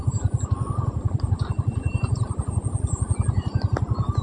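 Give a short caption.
Outdoor ambience: a steady low rumble with scattered short bird chirps.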